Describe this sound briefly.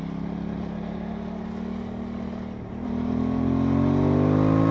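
Engine of an Aprilia Tuono 660 motorcycle, a parallel twin, running under way with wind noise.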